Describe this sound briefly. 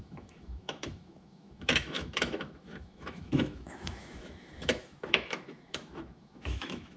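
Hex key turning bolts tight through a plastic kayak hull: irregular small clicks, taps and scrapes of metal on metal and plastic.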